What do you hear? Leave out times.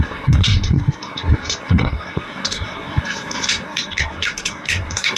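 Plastic makeup items (pencils, lipstick tubes, a false-eyelash case) clicking and rattling against each other and a clear plastic storage box as they are picked through by hand: a string of small sharp clicks.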